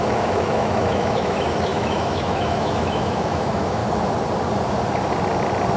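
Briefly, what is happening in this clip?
Open-field ambience: a steady high insect drone with a few faint bird chirps scattered through it.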